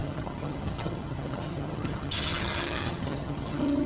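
Footsteps on a paved street under low street ambience, a soft thud every half second or so. About two and a half seconds in there is a brief rushing noise lasting under a second.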